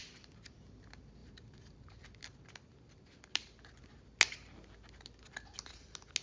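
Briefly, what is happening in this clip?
Thin flexible plastic strip crinkling and clicking as it is wrapped around a plastic disc and its tabs are pushed into the slots, with scattered sharp clicks.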